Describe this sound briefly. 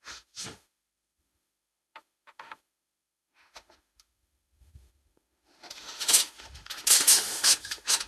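A few short clicks.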